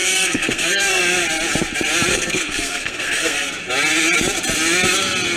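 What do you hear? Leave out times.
2019 KTM SX 125 single-cylinder two-stroke motocross bike.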